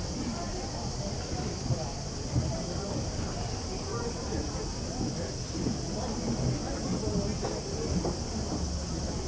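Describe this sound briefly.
A steady high-pitched drone of cicadas in the trees, unbroken, over the murmur of a crowd of people chatting and moving about.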